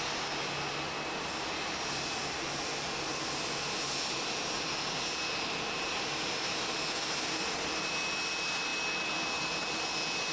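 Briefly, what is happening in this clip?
Twin jet engines of an All Nippon Airways Boeing 777-300 at takeoff thrust as it lifts off and climbs away: a loud, steady jet noise with a high whine.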